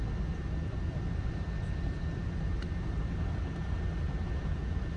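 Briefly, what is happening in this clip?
Cabin noise of a Boeing 777-300 rolling along the runway after landing: a steady low rumble of the jet engines and the wheels on the concrete.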